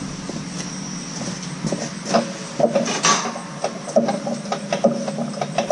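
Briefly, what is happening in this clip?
Hydraulic floor jack being pumped.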